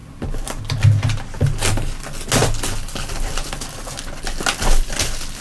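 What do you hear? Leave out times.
Plastic wrap being torn and crinkled off a sealed cardboard box of Select Basketball H2 trading cards as the box is unwrapped and opened, a string of irregular rips and rustles.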